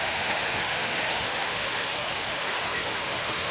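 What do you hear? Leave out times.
Steady rush of river rapids: an even hiss of flowing water.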